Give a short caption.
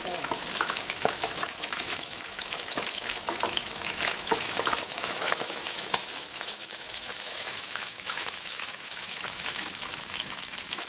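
Whole fish frying in a wok of hot oil.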